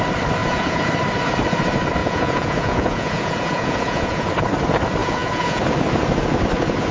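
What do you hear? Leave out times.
CH-53K King Stallion heavy-lift helicopter running in a hover: a steady mix of rotor and turbine noise with a constant high whine over it.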